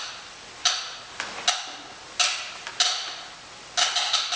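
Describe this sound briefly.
About a dozen sharp taps on a hard surface at an irregular, unhurried pace, each with a short ringing decay.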